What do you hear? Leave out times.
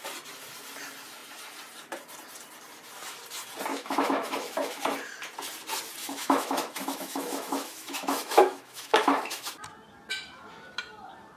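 Cloth rag wiping a liquid over the bare wooden panels of a cabinet.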